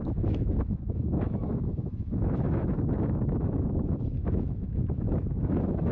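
Strong wind buffeting the microphone: a loud, gusty rumble that doesn't let up.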